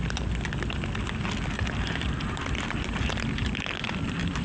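A group of cats crunching dry kibble: a dense, irregular crackle of many small crunches and clicks.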